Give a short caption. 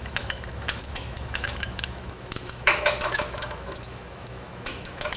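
A click-type torque wrench ratcheting and clicking as motorcycle sub-frame bolts are tightened to 40 ft-lbs, with scattered small metallic clinks of tools and hardware.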